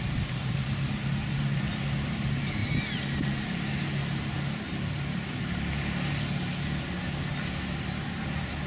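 Steady outdoor background noise with a low hum, starting abruptly about a third of half a second in, with a brief faint high sweep about two and a half seconds in.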